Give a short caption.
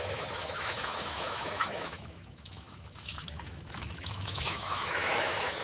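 A flat fan of water spraying onto a soaked rug, a steady rush that swells and eases as the jet sweeps across the pile.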